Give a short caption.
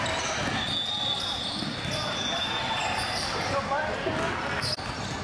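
Basketball being dribbled on a hardwood gym floor during play, among the shouts and chatter of players and spectators, echoing in a large hall.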